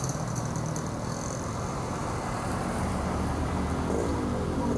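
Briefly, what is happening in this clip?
Motorcycle engines. One engine runs and grows louder to a peak.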